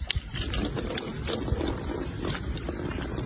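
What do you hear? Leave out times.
Plastic juice bottle crackling and clicking in quick, irregular snaps as a macaque grips it and works at the cap with its mouth.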